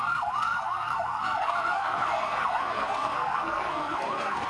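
A siren in a fast yelp, sweeping down and back up about three times a second. From about two seconds in, a second siren overlaps it, slightly out of step.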